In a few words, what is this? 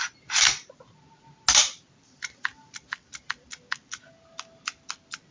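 pistol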